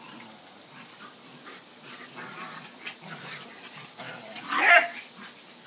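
Dogs playing keep-away with a toy: low, uneven scuffling and grumbling noises, then one loud, short bark about four and a half seconds in.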